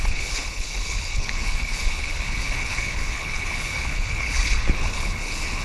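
Wind buffeting the microphone and water rushing under a paddleboard towed at speed through chop, with a steady faint high whine over it and a sharp knock a little before the end.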